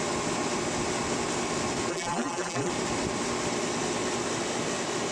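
A 3-ton Ruud air-conditioning condenser running steadily: compressor and condenser fan pushing a strong rush of air through a transition into an evaporator coil, with a faint steady hum underneath. One small tap about halfway through.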